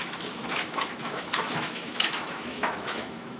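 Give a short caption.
Handwriting on an iPad's touchscreen: a string of irregular light taps and short scrapes on the glass.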